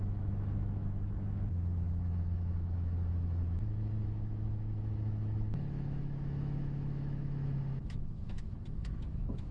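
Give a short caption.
Pickup truck engine and road noise heard from inside the cab while driving.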